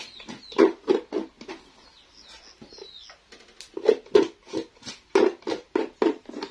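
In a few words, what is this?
chicken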